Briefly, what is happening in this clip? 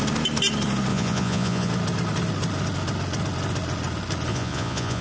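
Yamaha RD350 two-stroke twin on points ignition, idling with throttle blips.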